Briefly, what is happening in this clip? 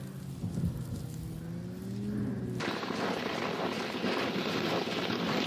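Crackling crunch of footsteps and a pulled sled on packed snow.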